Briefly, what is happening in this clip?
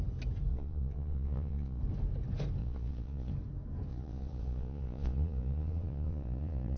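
Steady low rumble of a car driving along a paved road, heard from inside the car, with a few faint clicks.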